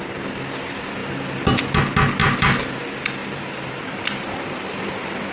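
Tableware knocking: five quick, sharp clinks against a plate a little under one and a half seconds in, then two more single clinks, over a steady low hum.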